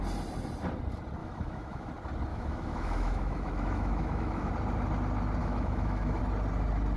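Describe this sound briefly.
International DT466E inline-six diesel of a 1998 International 4900 truck running with a steady low rumble as the truck moves off.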